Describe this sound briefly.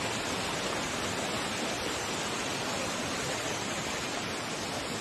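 Waterfall rushing over rocks close by, a steady, even rush of water that does not change.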